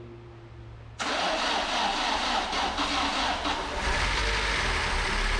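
Car engine starting for the first time after a head gasket replacement and cylinder head refit. A brief low hum comes first, then about a second and a half in the engine fires and runs, louder from about three and a half seconds in.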